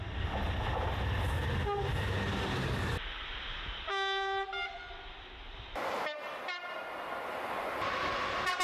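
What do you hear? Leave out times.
A series of British diesel locomotive air horns, about a dozen short blasts from different locomotives in turn, many of them two-tone with a high and a low note, broken by sudden cuts. The low rumble of a locomotive engine and wheels on the rails run beneath some of the blasts.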